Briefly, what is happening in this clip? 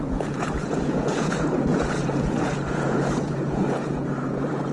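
Boat motor running at a steady pitch while the boat moves over open water, with water rushing and splashing against the hull and wind buffeting the microphone.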